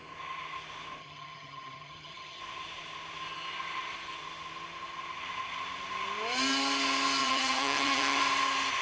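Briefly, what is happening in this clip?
Polaris Switchback Assault snowmobile's two-stroke engine running through a Bikeman Velocity trail can exhaust, its pitch dipping and rising with the throttle.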